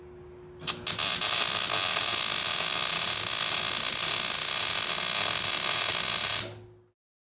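MIG welding arc on steel plate: two brief catches of the arc about a second in, then a steady, loud crackling hiss for about five and a half seconds that cuts off suddenly.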